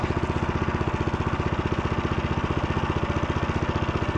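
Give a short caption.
Motor Sich walk-behind tractor's engine running steadily at an even speed while driving.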